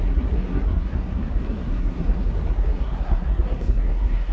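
Athens Metro train rumbling at the station platform: a steady low rumble with a faint hum over it.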